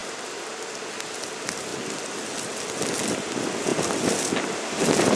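Blizzard wind blowing hard with blown snow, gusting over the microphone. It holds fairly steady at first, then builds into louder gusts over the last two seconds.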